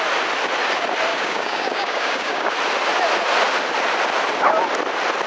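Steady rushing outdoor noise with no rhythm or clear pitch, with a few brief faint voices near the start and again about four seconds in.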